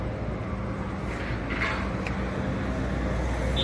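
Motor vehicle engine running, a steady low drone that grows slightly louder, with a few light clicks midway and two short high-pitched chirps near the end.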